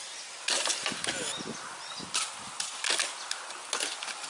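Dry firewood being chopped and broken by hand: about eight sharp, irregular woody cracks, the loudest two close together about three seconds in.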